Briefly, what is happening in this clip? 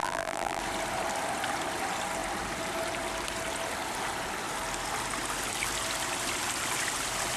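Water running steadily through the garden railway's stream and pond, an even hiss.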